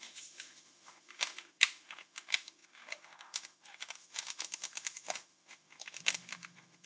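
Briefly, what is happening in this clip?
Plastic and metal parts of an opened CD-ROM drive being handled and worked with a screwdriver: irregular clicks, taps and short scraping rustles.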